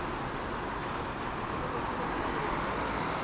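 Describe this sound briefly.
Road traffic passing.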